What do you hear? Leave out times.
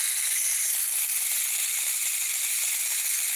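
LEGO Power Functions XL motor running under battery power: a steady electric-motor whir with the gear whine of its internal reduction gearing.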